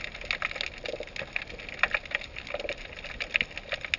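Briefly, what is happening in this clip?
Underwater ambience heard through a camera's waterproof housing: a steady dense crackle of tiny clicks.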